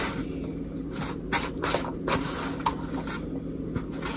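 Eating noises at a meal: short, irregular scrapes and rubs, a few to the second, over a faint steady hum.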